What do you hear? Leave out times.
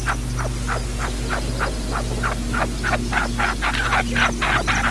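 Caged decoy male red-legged partridge calling.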